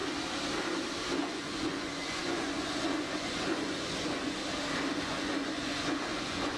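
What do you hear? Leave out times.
Orenstein & Koppel five-coupled (0-10-0) Luttermöller-type narrow-gauge steam locomotive working.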